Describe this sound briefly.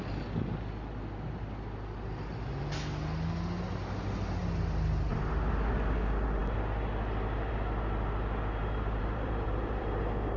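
Jet engines of airliners on final approach, a steady low rumble.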